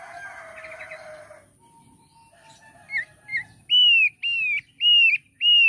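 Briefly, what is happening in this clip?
Opior paruh tebal (thick-billed white-eye) singing two bouts of fast, repeated arched whistled notes.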